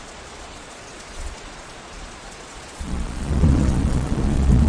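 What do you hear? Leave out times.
Steady rain falling, with two rolls of thunder.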